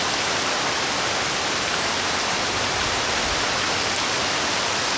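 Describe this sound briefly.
Steady rain falling on a wet road, an even hiss.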